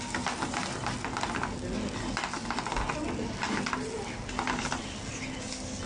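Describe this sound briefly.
Noodles sizzling in a hot frying pan while tongs stir and toss them, with frequent short clicks and scrapes of the tongs and pan. A faint steady low hum runs underneath.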